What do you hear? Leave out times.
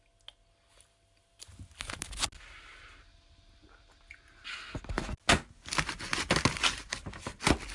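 Kitchen handling noises: knocks, clinks and rustling as food and cookware are moved about.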